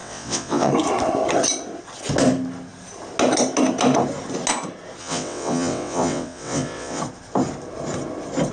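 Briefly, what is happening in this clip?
A button die in a tailstock die holder, turned by hand, cutting an external thread on a stainless steel stud held in a lathe collet chuck.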